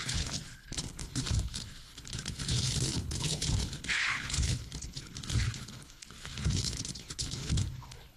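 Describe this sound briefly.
Heavy stone hand mill grinding wheat: the upper stone scraping and crunching the grain against the lower stone.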